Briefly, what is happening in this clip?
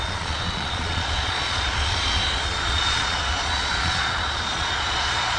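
The four Progress D-18T turbofans of an Antonov An-124-100-150 Ruslan running as the freighter taxis slowly.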